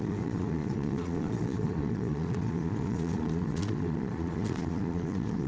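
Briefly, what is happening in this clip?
Cabin noise inside a taxiing Boeing 737-800: the CFM56 engines at taxi power and the airliner rolling along the taxiway make a steady low rumble, with a few faint ticks.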